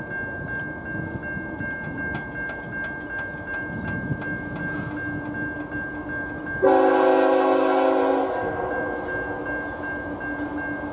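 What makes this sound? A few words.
train horn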